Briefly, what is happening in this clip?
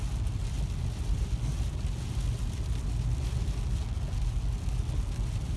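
Steady car cabin noise while driving on a wet highway in blowing rain: a low road-and-wind rumble with a hiss of wet tyres and rain above it.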